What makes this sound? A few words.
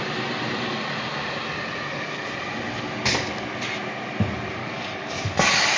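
milling machine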